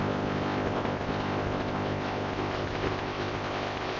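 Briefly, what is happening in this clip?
IMCA dirt modified race car's V8 engine under racing load, heard from inside the car, its note rising and falling in long swells as the throttle opens and closes. Wind buffets the microphone throughout.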